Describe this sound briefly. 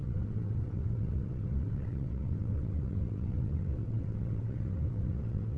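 Steady low background hum over a rumble, unchanging, with no distinct events.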